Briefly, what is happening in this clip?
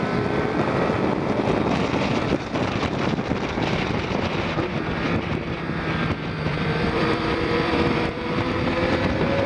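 2006 Triumph Daytona 675's inline three-cylinder engine under way, its revs climbing steadily in each gear and dropping back at the gear changes, several times over. Heavy wind noise on the bike-mounted camera runs underneath.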